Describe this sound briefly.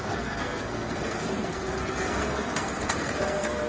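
Loader's diesel engine running steadily under load while its front-mounted snow plow blade scrapes snow and ice from the road surface.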